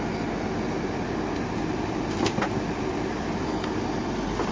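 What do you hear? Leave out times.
Diesel engines of a backhoe loader and a Mahindra 475 DI farm tractor running steadily, with a few knocks as the loader works soil into the tractor's trolley.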